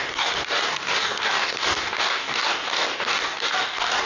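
Theatre audience applauding: many hands clapping in a dense, steady wash.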